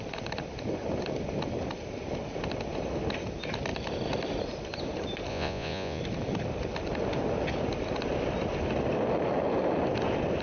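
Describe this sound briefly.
Bicycle riding on a paved road: wind rushing over the camera microphone together with tyre noise, growing louder as speed picks up.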